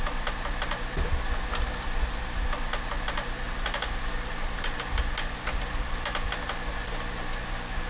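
Typing on a keyboard: irregular light key clicks over a low steady electrical hum.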